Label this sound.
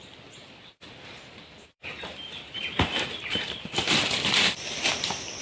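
footsteps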